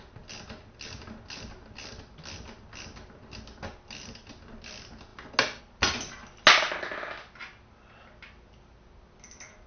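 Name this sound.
ratchet wrench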